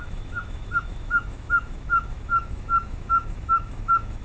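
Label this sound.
bird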